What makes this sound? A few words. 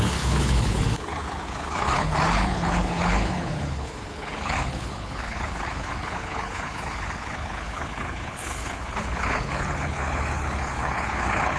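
truck engine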